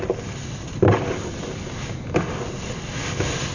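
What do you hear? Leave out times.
Hands stirring compost and perlite in a plastic tub: a gritty rustling and scraping.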